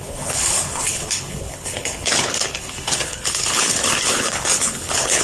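Thin clear plastic bag crinkling in short, irregular rustles as it is handled.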